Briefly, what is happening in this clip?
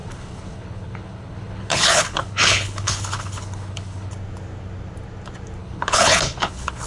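Scissors cutting paper prints.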